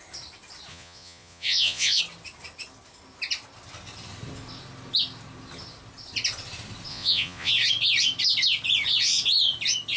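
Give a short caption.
Small birds chirping in rapid high bursts, on and off.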